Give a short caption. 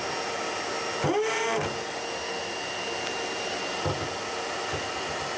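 DeWalt cordless drill boring a 5 mm pilot hole for a rivet through the steel pillar of a VW T3 van, with a vacuum running alongside, its hose held at the bit.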